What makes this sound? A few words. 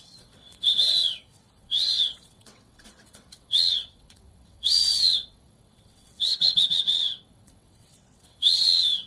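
whistle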